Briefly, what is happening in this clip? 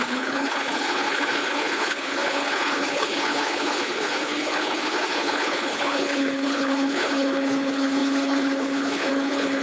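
Countertop blender puréeing mango chunks with coconut milk.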